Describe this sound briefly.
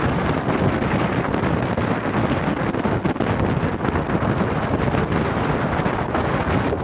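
Wind buffeting the microphone held out of a moving passenger train's window, over the steady running noise of the coaches on the rails.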